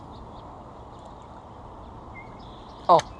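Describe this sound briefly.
Steady outdoor background noise.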